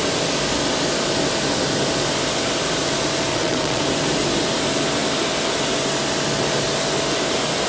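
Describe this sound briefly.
NESCO high-pressure washer running, its jet spraying onto concrete slabs with a steady hiss over a steady motor hum.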